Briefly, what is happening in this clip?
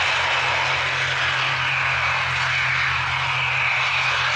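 ATR-72's twin turboprop engines running: a steady low propeller drone under a broad engine hiss, holding an even level throughout.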